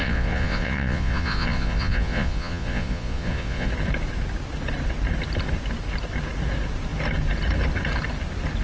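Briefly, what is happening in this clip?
Irregular rustling and crackling of dry nest grass and twigs as a Gila monster shifts and pushes its head among quail eggs, over a low wind rumble on the microphone.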